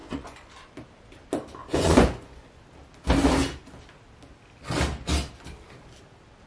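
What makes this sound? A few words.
rotary cutter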